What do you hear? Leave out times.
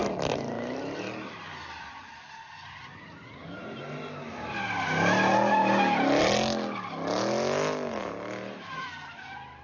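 Muscle-car V8 engines revving hard during burnouts and donuts, the tyres screeching.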